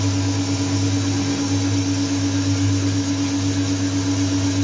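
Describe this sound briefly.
Small drum coffee roaster running with a steady motor and fan hum, while roasted coffee beans pour out of the drum into the stirred cooling tray with a continuous rattling hiss.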